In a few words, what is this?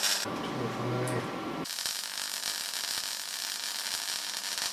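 welder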